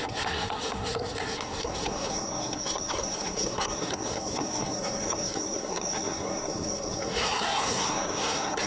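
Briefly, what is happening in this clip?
Rubbing and rustling as rock-wool insulation strips are handled and pressed flat.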